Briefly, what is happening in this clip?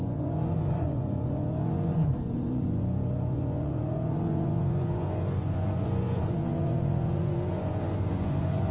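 Dodge Scat Pack's 392 Hemi V8 at full throttle from a standing launch, heard inside the cabin: the revs climb, drop back at each upshift and climb again through the gears.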